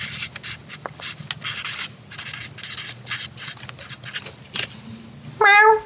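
Marker pen writing on paper: a series of short scratching strokes as a word is written out. Near the end, a short loud tone rises in pitch and holds briefly.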